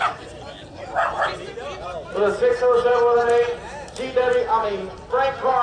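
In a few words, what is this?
dog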